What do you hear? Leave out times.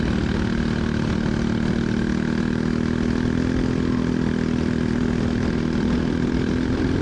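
Briggs & Stratton LO206 single-cylinder four-stroke flathead kart engine running under race load, heard close from on board.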